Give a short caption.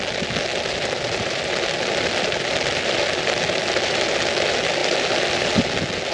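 Steady rain falling on an umbrella overhead, an even hiss broken by a few short knocks.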